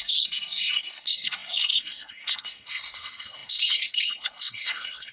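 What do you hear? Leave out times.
Budgerigars chattering and warbling without a break: a dense run of short, high chirps and squeaky notes.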